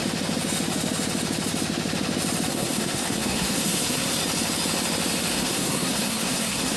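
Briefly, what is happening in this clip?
Vertical band saw ripping a mahogany beam: steady, loud machine noise with a fast even pulsing, the blade cutting through the wood throughout.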